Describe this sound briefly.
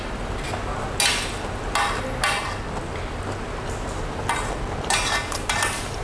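Metal spoon clinking and scraping against a plate several times, over a steady low rumble.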